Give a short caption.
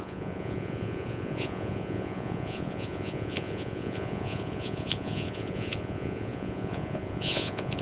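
Hand hacksaw cutting through a thin bamboo pole with quick back-and-forth strokes that come in spells. It is preceded by a series of sharp taps on the bamboo.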